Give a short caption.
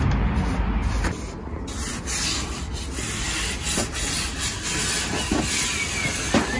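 A paintbrush swishing in repeated strokes along pine boards, brushing on wood preservative.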